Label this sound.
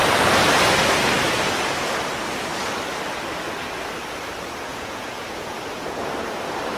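water noise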